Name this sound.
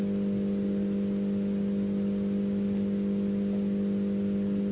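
street light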